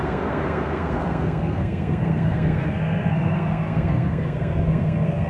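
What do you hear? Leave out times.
Airbus A321neo's Pratt & Whitney geared turbofan engines running on the runway: a steady jet rumble.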